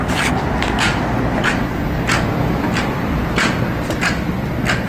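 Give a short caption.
Vintage Exercycle motorized exercise machine running with nobody on it.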